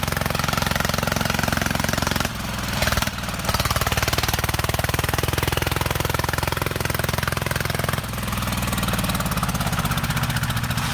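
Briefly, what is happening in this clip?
Công nông farm vehicle's single-cylinder diesel engine running with a fast, hard knocking beat.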